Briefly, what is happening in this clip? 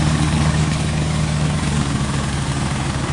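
Ride-on lawn mower's single-cylinder Briggs & Stratton 6.5 hp four-stroke petrol engine running steadily with the blade engaged, cutting through tall grass.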